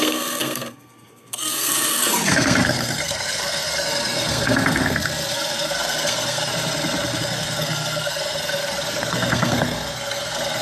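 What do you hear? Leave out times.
Wood lathe running while a gouge cuts into a spinning walnut-and-cherry bowl blank, the cutting noise swelling several times as the tool bites.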